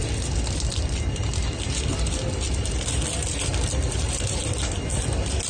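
Plastic wrapping crinkling and rustling as it is peeled off and crumpled by hand: a scatter of short, light crackles.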